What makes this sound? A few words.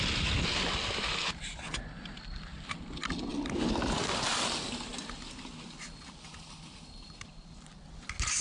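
mountain bike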